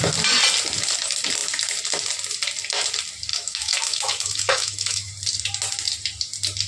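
Whole spices (dried red chillies, cumin seeds, cinnamon and garlic) sizzling and crackling in hot ghee and oil in an aluminium kadhai as the tadka starts, with many small pops, dying down a little toward the end.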